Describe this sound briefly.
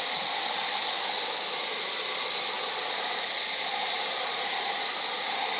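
WerkMaster Termite 1200C floor grinder running over a concrete floor: a steady, even hissing whir with little low end.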